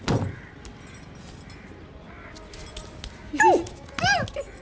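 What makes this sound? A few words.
child voice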